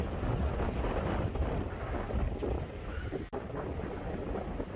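Gusty hurricane wind buffeting the microphone: a loud, steady low rumble of wind noise. There is a brief dropout about three and a half seconds in.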